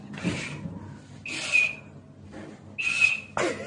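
Pet monkey giving two short, high squeaks, about a second and a half apart, each with a breathy hiss.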